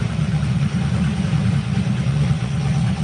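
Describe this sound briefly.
Turbocharged Mustang drag car's engine idling steadily as the car rolls slowly, a deep low rumble heard from inside the stripped cabin.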